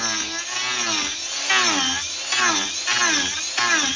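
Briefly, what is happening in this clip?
Cordless angle grinder fitted with an Arbortech TurboPlane carving disc, planing the rough face of a log.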